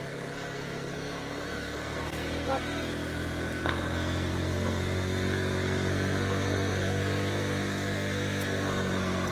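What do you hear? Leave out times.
Motorcycle engine running while riding.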